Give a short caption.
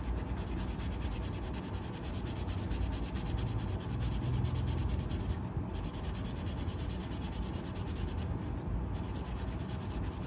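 A colouring pen rubbing back and forth on paper in quick, continuous strokes, filling in an area of a colouring page.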